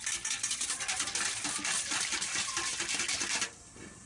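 Wire whisk beating hot water and dissolving guar gum in a stainless steel bowl, its wires clicking and scraping rapidly against the metal; the whisking stops near the end.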